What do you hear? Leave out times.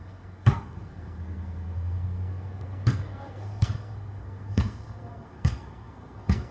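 Basketball bouncing on a concrete driveway.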